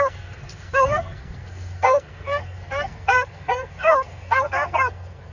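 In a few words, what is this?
beagle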